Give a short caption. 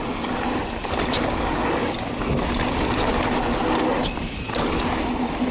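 Mountain bike riding down rough dirt singletrack: a continuous rumble of tyres over dirt and rocks, broken by frequent sharp knocks and rattles from the bike.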